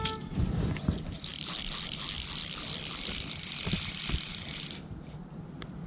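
Fly reel's ratchet buzzing as its handle is turned to wind line in. It is a fast, even rattle of clicks lasting about three and a half seconds, stopping abruptly.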